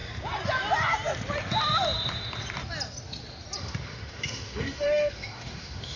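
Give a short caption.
A basketball bouncing on a hardwood court during a game, amid scattered shouting voices of players and spectators in a large gym hall.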